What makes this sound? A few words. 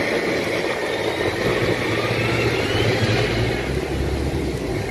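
engine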